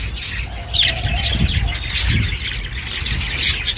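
Birds chirping: many short high chirps, with a quick high call and a held, lower call about half a second in.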